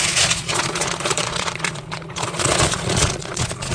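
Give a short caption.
Kitchen tap water running into a sink, with hands handling kale in a metal colander as it is rinsed. The running water stops and starts with short breaks between clips.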